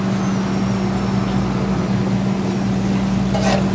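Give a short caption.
Sliced onions frying in hot oil, a steady sizzle as they brown. A metal slotted spatula clinks and scrapes against the pan a few times.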